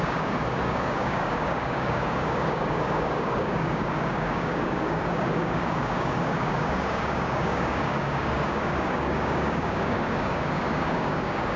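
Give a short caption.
Steady, even roar of distant engine noise, with no rise or fall.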